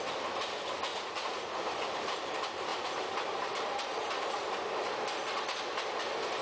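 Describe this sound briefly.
St. Louis Car Company R42 subway car running on elevated track.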